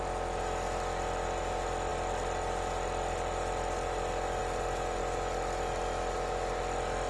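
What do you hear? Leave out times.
Handheld hair dryer running steadily.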